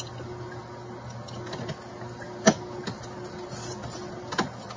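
Scattered sharp clicks and light knocks of hand work on the upper radiator hose and its retaining clip, the loudest about two and a half seconds in and another about two seconds later, over a faint steady hum.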